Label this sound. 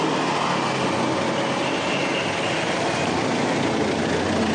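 vehicle engine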